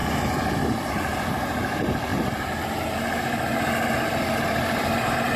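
Diesel engine of a T-150K wheeled tractor running steadily under load as it pulls a cultivator through a field.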